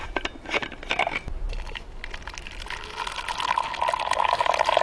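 A few sharp clicks and rattles of handling, then from about three seconds in, hot water poured from a thermos flask into an enamel mug in one steady stream, stopping abruptly at the end.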